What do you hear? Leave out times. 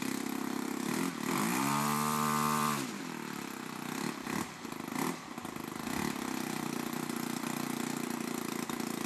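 O.S. 120 Surpass four-stroke glow engine on a large model airplane, swinging a 16x6 propeller, running steadily.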